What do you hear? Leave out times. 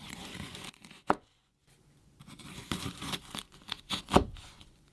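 A knife slicing through a raw yellow bell pepper on a cutting board. Crisp crunching comes in short bursts with brief pauses between cuts. Several cuts end in a sharp knock of the blade against the board.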